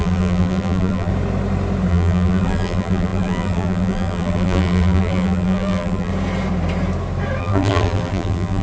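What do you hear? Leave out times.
Old Caterpillar hydraulic excavator's diesel engine running steadily under load while it digs and lifts wet mud.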